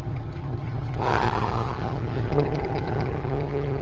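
Steady low electrical hum of the habitat's cooling unit and circulating fan running, with a short soft rustle about a second in.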